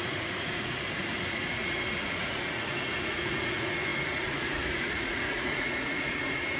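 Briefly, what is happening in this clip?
Upright vacuum cleaner running steadily: a constant rush of air with a high motor whine held at one pitch.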